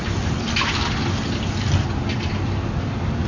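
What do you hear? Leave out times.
Tap water running from a pull-down kitchen faucet sprayer over sea bream held in the hands above a steel bowl, rinsing away scraped-off scales.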